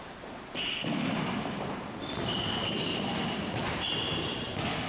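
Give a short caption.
A basketball bouncing and being caught on a hardwood gym floor, several thuds.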